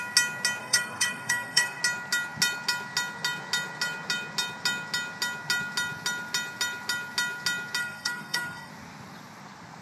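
RACO mechanical crossing bell on a railroad crossing signal ringing, about three strikes a second with a clear metallic ring. It stops abruptly about eight and a half seconds in as the crossing deactivates, leaving only faint background noise.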